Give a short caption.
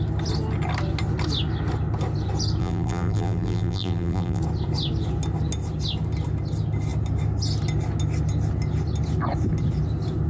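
Steel bolts clinking and scraping as they are threaded by hand through a steel seal-installer plate on a Cat C15 engine's rear crankshaft seal.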